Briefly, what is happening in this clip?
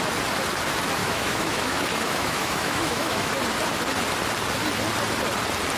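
Steady rain-like hiss with a fine patter of drops, even and unchanging throughout, used as the masking track of a subliminal audio.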